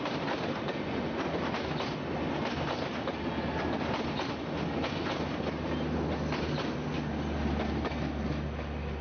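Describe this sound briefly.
Chitra Express passenger train passing close by at speed: a continuous loud clickety-clack of the coach wheels over the rail joints, with wheel and rail rumble.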